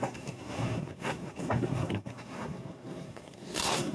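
Upholstered seat cushions and backrest being handled and repositioned, with fabric rustling and scraping. Near the end comes one short, loud rip of a Velcro fastening being pulled apart.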